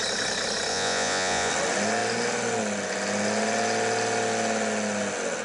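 Mercedes W210 E300 Turbodiesel's inline-six turbodiesel running with the typical diesel knock ('Taxinagel'), loud with the bonnet open. From about one and a half seconds in it is given a little throttle, and the engine speed rises and falls twice before dropping back.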